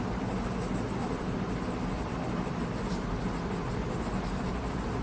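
Pen scratching on notebook paper as words and figures are written, faint under a steady low background hum.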